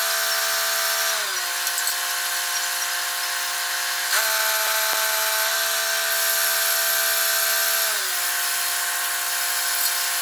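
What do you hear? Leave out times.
A machine running steadily with a drone of several steady tones.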